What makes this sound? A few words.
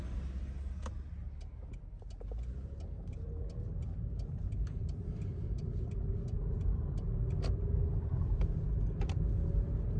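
car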